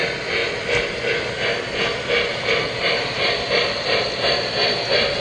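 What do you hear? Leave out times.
O-gauge three-rail model train rolling along the track.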